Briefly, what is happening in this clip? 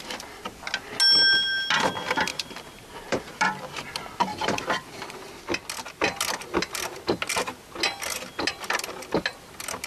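Socket ratchet wrench clicking in quick runs as bolts are turned.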